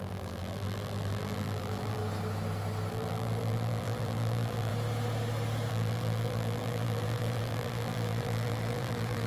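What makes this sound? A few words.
engine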